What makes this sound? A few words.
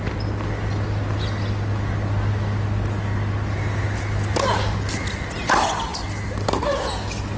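tennis ball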